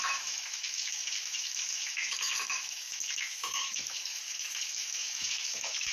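Eggplant frying in hot oil in a pan, a steady sizzle, with a few light clinks of a metal spoon against a glass dish.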